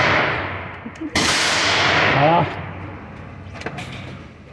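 A loud gunshot about a second in, its report echoing and dying away over more than a second, with the echoing tail of another shot fading at the start. A few light clicks follow near the end.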